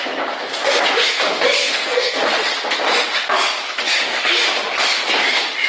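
Boxing gloves thudding and slapping irregularly as two children spar, with feet scuffing on the ring canvas.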